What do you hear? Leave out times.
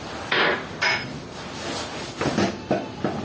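Kitchen clatter: a series of sharp knocks and clinks from a small glass bowl and a wooden spatula handled against a wok and a stone countertop.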